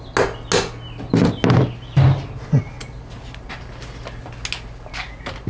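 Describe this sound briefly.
Metal clinks and knocks of a three-jaw gear puller being set and adjusted on the steel output flange of an NP241 transfer case, its jaws and arms tapping against the flange.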